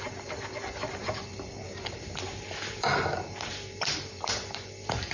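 Scattered sharp knocks and clicks of kitchen utensils against a pot while a thick cornflour pudding is stirred, the loudest about two and a half seconds in and a few lighter ones near the end, over a faint steady hum.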